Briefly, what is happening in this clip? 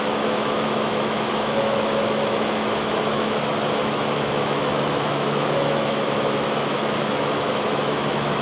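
Osaka Metro 400 series subway train standing at the platform with its doors open, its onboard equipment and air conditioning giving a steady electrical hum with several held low tones.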